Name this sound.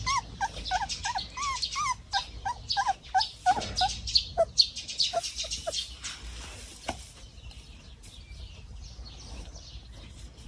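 dog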